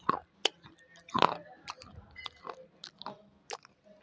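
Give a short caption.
Close-miked biting and chewing of thick wet slate pencil.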